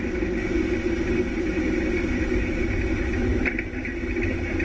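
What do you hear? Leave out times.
Engine of a rally vehicle heard on board, running at fairly steady revs under a constant low rumble of wind and road noise.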